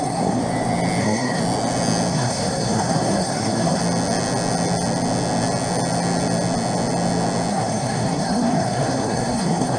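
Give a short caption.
Electric tattoo machine buzzing steadily, a low hum that dips briefly now and then as the needle works along the stencil.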